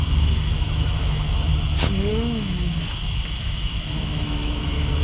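Night chorus of crickets chirping in a steady pulsing rhythm, with frogs croaking low underneath. A sharp click and a brief murmured voice sound about one and a half seconds in.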